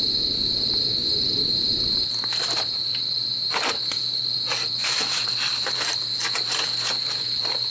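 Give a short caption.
Crickets chirring in a steady high drone.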